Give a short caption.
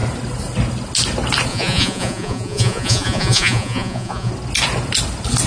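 A person eating corn on the cob: bites into the kernels and chewing, heard as faint wet smacks and sharp little clicks.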